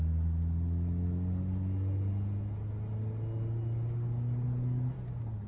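Turbo-diesel pickup engine fitted with larger aftermarket GTX injectors, heard from inside the cab pulling under acceleration, its drone rising slowly in pitch. A little after five seconds in the sound drops off and dips briefly, then the engine picks up again at a lower pitch.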